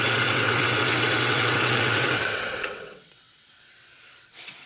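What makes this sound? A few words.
drill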